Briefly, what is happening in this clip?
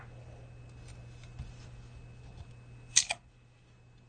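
Hard plastic and small metal parts of a Traxxas TRX-4M front axle clicking and tapping as they are handled and fitted by hand.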